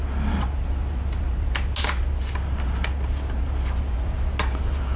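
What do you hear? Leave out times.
Small scattered clicks and taps of a metal throttle cable bracket and engine parts being handled by hand.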